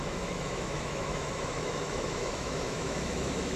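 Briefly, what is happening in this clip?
Passenger express coaches running past at speed on the adjacent track, a steady rumble and rattle of wheels on rails.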